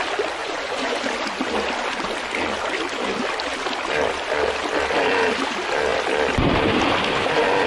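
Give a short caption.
Hippos splashing through river water.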